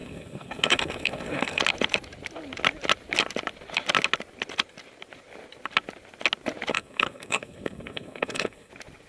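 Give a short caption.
A mountain bike rattling and clattering over a rough singletrack descent: irregular bunches of sharp clicks and jangles as the bike and the camera on it are jolted by the trail.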